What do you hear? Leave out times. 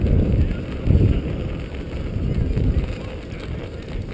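Wind buffeting the microphone of a camera on a bicycle riding over snow-covered ice, under the rumble and crunch of homemade studded road tyres.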